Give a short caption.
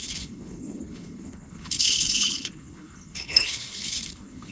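Coffee beans rattling as they are scooped from a metal coffee canister into the hopper of a hand-crank coffee grinder.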